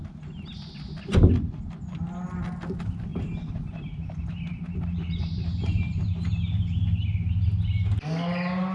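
Cow mooing: one long, steady, low call about seven and a half seconds in, with small birds chirping throughout. A single knock sounds about a second in.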